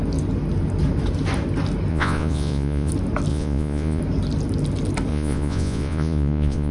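Chopsticks stirring saucy instant noodles in a plastic tray: wet squishing with scattered small clicks against the tray, over a steady low hum.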